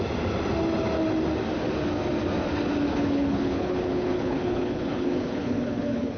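JR 115-series electric train pulling into the station and slowing, its running noise carrying a few faint tones that slowly fall in pitch. It grows quieter near the end as the train comes toward a stop.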